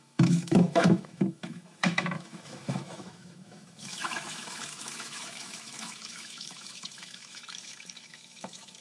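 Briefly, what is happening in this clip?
A plastic basin knocking and clattering several times against the bathtub.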